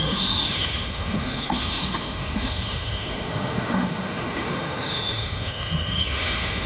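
Forest ambience: short, high-pitched bird chirps and calls on several pitches over a steady background hiss, with one sharp click about one and a half seconds in.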